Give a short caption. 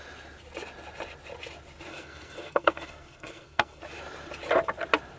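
Hands twisting a spin-on diesel fuel filter canister loose from a skid steer's engine by hand: faint rubbing and scraping of the metal filter.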